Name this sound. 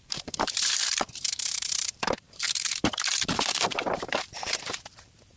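spray paint can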